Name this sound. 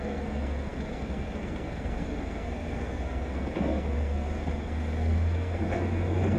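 excavator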